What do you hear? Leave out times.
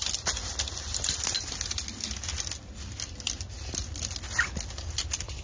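Dry leaf litter crackling and rustling underfoot, with tent fabric crinkling and the sections of shock-corded tent poles clicking together as they are unfolded. Many sharp, irregular clicks and crackles.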